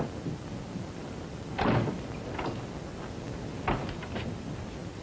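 Door sounds over a steady soundtrack hiss: a single thump about one and a half seconds in, then a sharp latch click followed by a few lighter clicks about three and a half seconds in as a front door is opened.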